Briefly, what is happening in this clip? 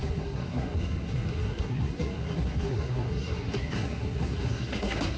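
A blue-and-cream Sobu/Yokosuka Line electric commuter train pulls into the platform alongside, its wheels clattering over the rail joints.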